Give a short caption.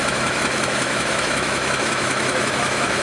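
Tracked CVR(T) Spartan armoured vehicle's engine idling steadily.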